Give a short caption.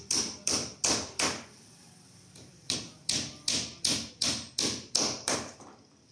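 Small wooden-handled hammer driving nails into a pine door frame.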